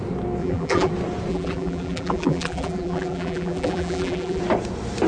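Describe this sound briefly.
A car hood being opened and handled: a few sharp knocks and clunks of the hood and its latch. A steady droning hum runs underneath.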